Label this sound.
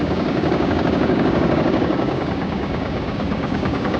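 steam engine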